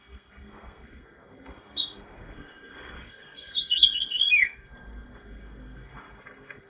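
Caged house finch singing: a single short high note about one and a half seconds in, then a brief, fast warbling phrase of high notes that ends in a downward slur.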